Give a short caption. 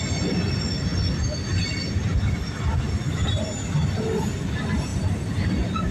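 Freight train rolling past.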